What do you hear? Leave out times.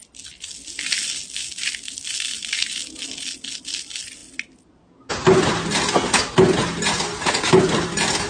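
Tiny glass seed beads rustling as they swirl in a spinning bead-loader bowl.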